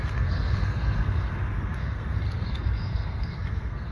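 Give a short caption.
Seaside outdoor ambience: a steady low rumble of wind on the microphone.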